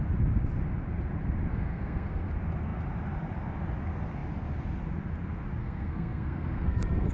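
Steady low rumble of distant jet aircraft engines across an airfield, with wind buffeting the microphone and a brief click about six and a half seconds in.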